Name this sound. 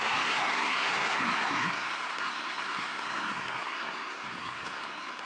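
audience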